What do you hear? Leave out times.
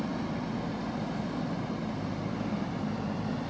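JCB backhoe loader's diesel engine running steadily.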